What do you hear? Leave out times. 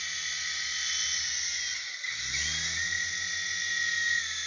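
Small electric motor and spinning rotor of a toy RC helicopter running, a steady high whine over a low fluttering beat of the blades.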